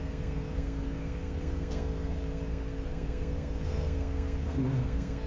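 Steady room hum: a low rumble with two faint even tones running through it, and a faint click about two seconds in.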